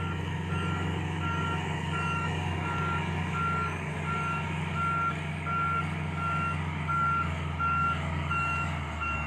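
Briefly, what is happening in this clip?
A dump truck's reversing alarm beeping at an even pace while it backs up, over a low engine rumble.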